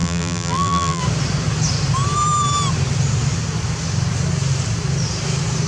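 Two short animal calls, each rising then falling in pitch, the second a little longer, about a second and a half apart, over a steady low hum, with a few faint high chirps.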